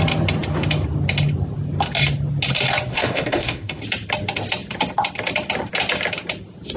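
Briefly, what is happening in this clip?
Socket ratchet clicking in quick, irregular runs as it turns the valve cover nuts on an engine.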